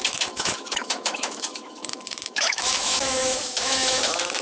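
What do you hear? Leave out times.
Steel trowel scraping and tapping on mortar and clay bricks, with bricks clicking as they are set in place on a brick column.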